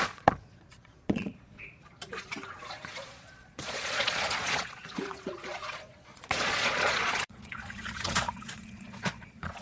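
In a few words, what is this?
running water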